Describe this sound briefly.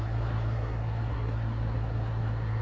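Peterbilt semi-truck's diesel engine running steadily while driving, heard from inside the cab as a deep, even drone with road noise. A faint high whine rises and falls a couple of times.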